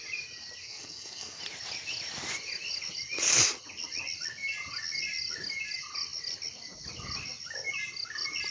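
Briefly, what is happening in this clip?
Free-ranging chickens clucking and calling over a steady, high, pulsing chorus of insects.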